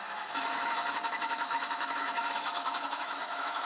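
Electric blender motor starting suddenly about half a second in and running steadily with a high whine, blending dates into a sauce.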